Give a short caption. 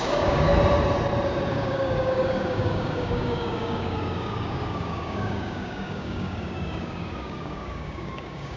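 Electric underground train pulling into a station.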